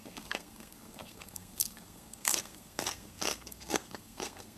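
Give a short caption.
Close-miked chewing of pan-fried pelmeni.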